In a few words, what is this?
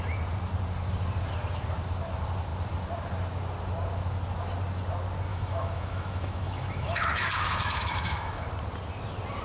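turkey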